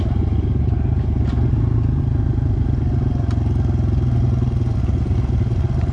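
Dirt bike engine running steadily under way on a rough trail, with no big revs, and a few sharp clicks from the ride along the way.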